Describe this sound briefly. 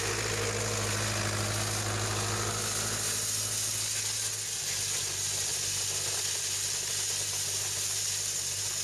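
A tractor engine runs steadily while pulling a Tonutti Raptor star-wheel hay rake.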